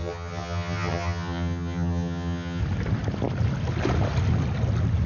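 Sea water washing and surging around a rocky shore, a steady rushing noise, with a low rumble setting in about a second in.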